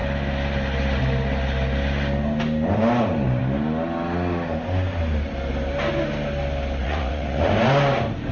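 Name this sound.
rally car engine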